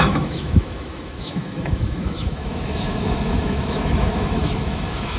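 A sharp clink of kitchenware being set down near the start, then faint short high chirps about once a second over a steady hiss that grows slightly louder in the second half.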